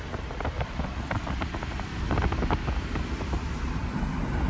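Cabin noise of an old car on the move with its windows open: a steady low engine and road rumble, wind across the microphone, and many small rattling clicks.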